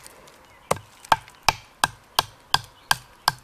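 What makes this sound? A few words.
knife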